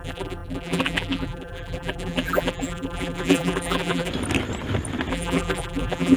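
Bicycle rattling and clattering over a rough trail: a steady rushing noise with a dense stream of irregular clicks and jangles, getting busier about half a second in.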